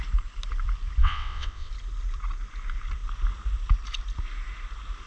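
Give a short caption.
Paddle strokes and water splashing and lapping around a stand-up paddleboard, with scattered small splashes and a steady low rumble underneath.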